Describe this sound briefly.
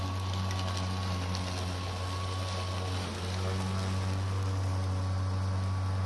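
Greenworks Pro 60-volt brushless 21-inch cordless lawn mower running steadily while cutting tall, thick grass and weeds. A low hum from the spinning blade sits under a steady high whine from the electric motor.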